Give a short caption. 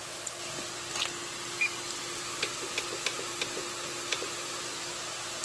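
Breadfruit pieces deep-frying in hot oil in a cast iron pot: a steady sizzle with scattered small pops and crackles, the first fry just after the pieces went in.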